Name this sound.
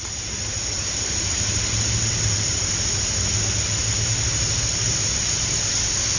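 insects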